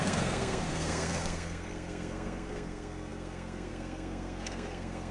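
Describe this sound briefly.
John Deere 1025R compact tractor's three-cylinder diesel engine running.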